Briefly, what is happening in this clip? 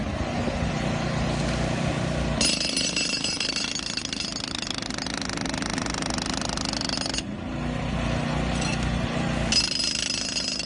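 WIPIN handheld hydraulic breaker hammering its chisel into concrete pavement.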